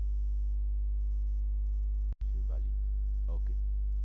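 Steady, loud low electrical mains hum on the recording, with a row of even overtones above it. It drops out for an instant a little past halfway, where the recording is cut, then carries on.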